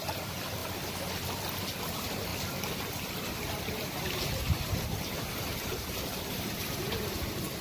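Steady trickling and splashing of running water at a pool's water-slide play structure, with a brief thump nearly five seconds in.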